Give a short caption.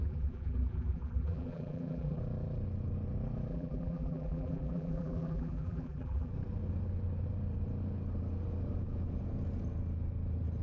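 Kawasaki Z650 parallel-twin engine running in third gear while under way, its pitch rising and falling with the throttle, over wind and road noise.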